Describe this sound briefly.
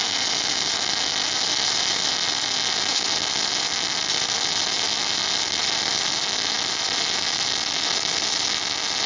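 Semi-automatic MIG/MAG welding arc running with a steady crackle as the torch is drawn along a continuous 10 mm fillet weld, the machine set to a high wire feed and high current.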